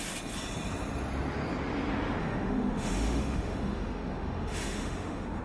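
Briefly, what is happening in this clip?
Hakodate City Tram car 9602, a 9600-series low-floor streetcar, rolling slowly over curved depot track with a steady rumble of wheels and running gear.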